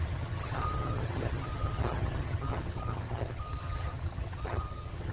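A vehicle's reversing alarm beeping about once a second, each beep about half a second long, over a steady low rumble.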